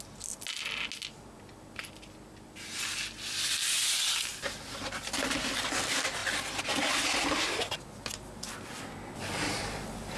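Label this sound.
leatherworking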